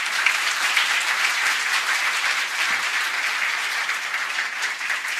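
Audience applauding, a dense patter of many hands clapping that starts just after a spoken line ends and thins out near the end.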